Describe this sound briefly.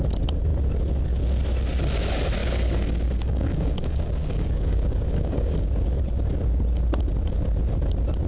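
Classic Jeep CJ7 running at low speed along a rough dirt trail, a steady low rumble with wind buffeting the microphone and scattered knocks from the bumpy track.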